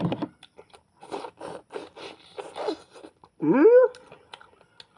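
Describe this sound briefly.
A man chewing and biting into cooked goat mutton leg, making many small clicks from mouth and meat, with three short rising hums.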